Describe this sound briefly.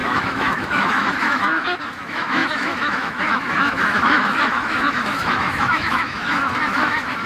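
A large flock of domestic ducks, mostly white Pekins, quacking loudly and continuously in a dense chorus as they rush out of their pen.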